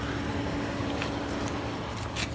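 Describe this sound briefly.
Semi-truck tractor's diesel engine idling steadily, with a few short scrapes and knocks.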